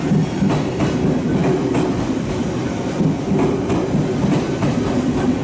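Train running along the track with a steady rumble, its wheels clacking over rail joints at uneven intervals.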